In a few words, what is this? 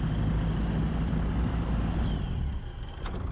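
aircraft engine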